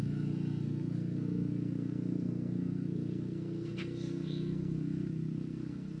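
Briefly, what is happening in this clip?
A motor running steadily, a loud low drone.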